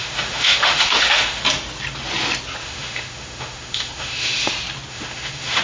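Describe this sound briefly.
Close-miked chewing of a mouthful of burger steak and rice. A quick run of small wet mouth clicks comes first.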